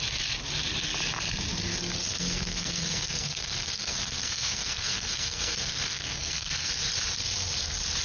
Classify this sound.
Sound effects > Natural elements and explosions